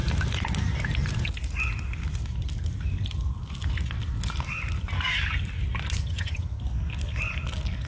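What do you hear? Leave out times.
Pakoras deep-frying in hot oil in a wide karahi over a wood fire: steady sizzling with many small crackles, and a metal skimmer stirring through the oil now and then. Birds call a few times.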